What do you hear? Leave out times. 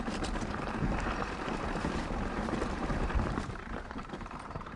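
Mountain bike rolling down a dirt trail: a steady rush of tyre noise.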